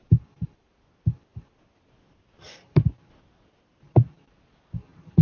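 Scattered, irregular computer keyboard and mouse clicks, about eight soft taps spread over several seconds, with a brief hummed voice right at the end.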